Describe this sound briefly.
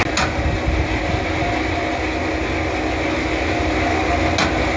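A steady machinery drone.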